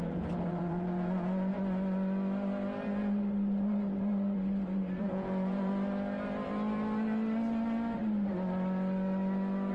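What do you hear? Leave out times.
Škoda 130 LR rally car's rear-mounted four-cylinder engine at high revs under full load, heard from inside the cabin. Its note holds high and creeps slowly upward, with several sharp dips in pitch that quickly recover.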